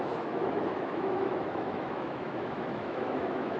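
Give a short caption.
Ocean swell surging and churning through a sea cave, a steady rushing noise that goes on without a break.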